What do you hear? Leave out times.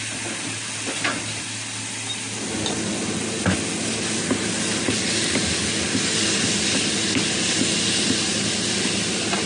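Ground turkey sizzling in a hot nonstick frying pan, the hiss starting suddenly as the meat goes in, with occasional knocks of a wooden spatula against the pan.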